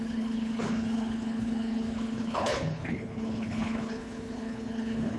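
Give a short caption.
Husky HL300 injection moulding machine running with a steady hum.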